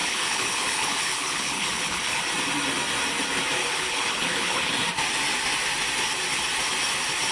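Electric vertical band saw running and ripping a wooden plank as it is pushed through the blade, a steady, even noise.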